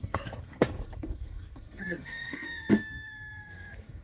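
A rooster crowing once: a long held call that begins about halfway through. A few sharp knocks sound around it, the loudest while the crow is held.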